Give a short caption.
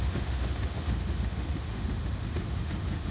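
Beechcraft Staggerwing's radial engine idling with a deep, steady drone.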